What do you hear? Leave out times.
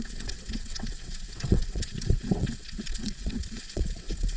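Underwater ambience recorded through a camera housing on the sea floor: a constant crackle of tiny clicks and pops, with irregular low thumps of water moving against the camera.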